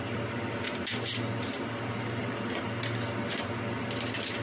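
Clear plastic keyboard dust cover and tray clicking and tapping as they are handled and set down: a sharp click about half a second in, then scattered lighter taps, over a steady low hum.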